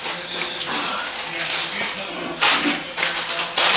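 Plastic squeeze bottle of barbecue sauce being squirted over pulled pork, with two short noisy squirts, one about two-thirds of the way in and one near the end.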